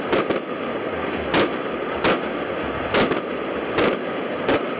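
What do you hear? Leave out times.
Fireworks display going off overhead.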